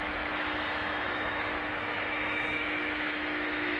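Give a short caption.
Airbus A300-600ST Beluga's General Electric CF6-80C2 turbofan engines running at taxi power as the aircraft taxis: a steady jet whine over a constant low hum.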